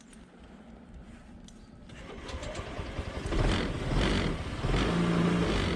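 Cold-started Honda PCX 125 scooter, its single-cylinder engine running low at first, then revved up about one and a half seconds in, with a few strong throttle surges in the second half.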